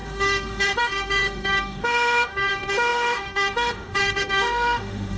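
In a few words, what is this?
car horn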